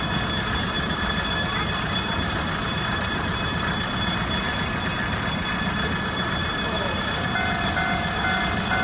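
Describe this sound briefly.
Diesel railcar KiHa 702 (ex-JNR KiHa 07) idling at a standstill.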